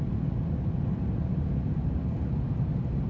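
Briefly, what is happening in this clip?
Airbus A350-900 cabin noise during the climb after takeoff: the steady low roar of its Rolls-Royce Trent XWB engines at climb power and air rushing past the fuselage, heard from a window seat beside the wing.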